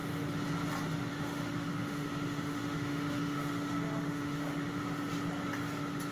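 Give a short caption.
Batter dumplings deep-frying in a large wok of hot oil: a steady sizzle with faint ticks as more batter is dropped in, over a steady mechanical hum.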